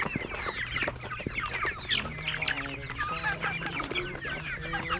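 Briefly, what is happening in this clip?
A large flock of hens and young chickens clucking and chirping without pause while they feed.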